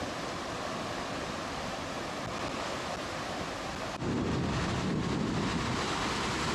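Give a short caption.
Loud, steady rushing of river water.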